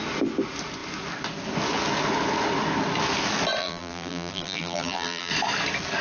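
Glassware clinking as a drink is poured from a crystal decanter into a glass, with a steady stretch of pouring in the middle and sharp clinks of glass on glass before and after.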